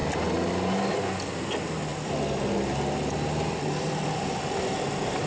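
1938 Austin 10 Cambridge's four-cylinder side-valve engine pulling away and accelerating, rising in pitch, with a brief dip at a gear change about two seconds in before it climbs again.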